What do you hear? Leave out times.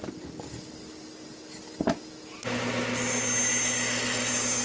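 Scattered taps and handling clicks.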